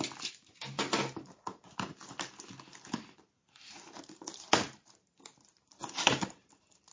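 Cardboard box being opened: a box cutter slitting packing tape, then tape and clear plastic wrap crinkling and tearing as the taped flap is peeled back, in an irregular run of crackles and rips with two sharper snaps in the second half.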